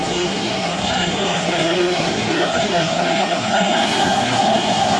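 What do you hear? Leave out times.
Taipei Metro C321 electric train pulling out of an underground station.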